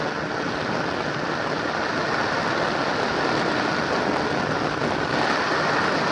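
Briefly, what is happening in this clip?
Microlight trike's engine running steadily in cruising flight, under heavy wind rush on the microphone.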